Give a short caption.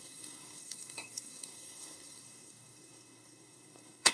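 A faint sizzle from a skillet of vegetarian filling with marinara sauce, slowly dying down as the pan cools after the heat is switched off. Small glass bowls clink lightly a few times as they are picked up and stacked.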